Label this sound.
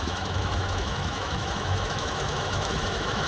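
tractor engine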